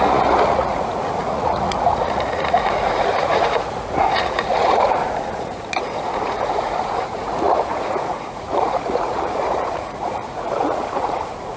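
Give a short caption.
Small waves lapping and sloshing against the shore in irregular surges, a few louder than the rest.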